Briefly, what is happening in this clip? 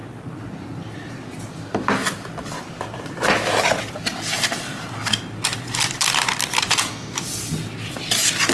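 Hands handling paper sticker sheets and a cardboard mailer box.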